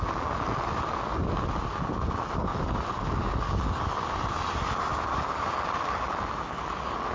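Heavy rain falling on an umbrella and on wet pavement, a steady hiss, with irregular low thumps mixed in.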